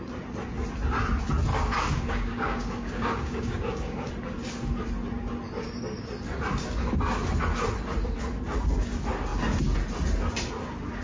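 Dog panting, with scattered soft knocks and thumps, the loudest about nine and a half seconds in.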